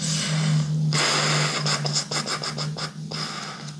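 Soft scratching and rustling, loudest for under a second about a second in, followed by a few light clicks, as of hands handling game pieces and cards on a cloth-covered table. A steady low hum runs underneath.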